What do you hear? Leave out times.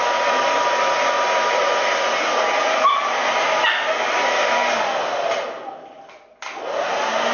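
Handheld hair dryer blowing steadily, a rush of air with a steady whining tone.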